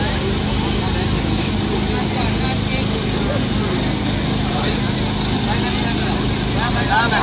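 Indistinct voices of people talking close by, louder briefly near the end, over a steady low hum.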